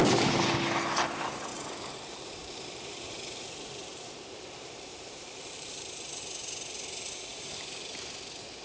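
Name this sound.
rifle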